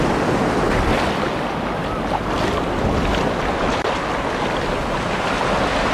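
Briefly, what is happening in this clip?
Shallow sea surf breaking and washing, a steady rushing of water, with wind on the microphone.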